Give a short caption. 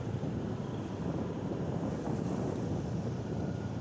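Road noise from a ride on a Honda scooter in city car traffic.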